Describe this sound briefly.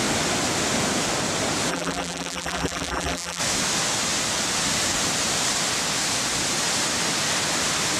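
Swollen, muddy floodwater rushing through a stone-walled river channel as steady, loud white-water noise with no breaks.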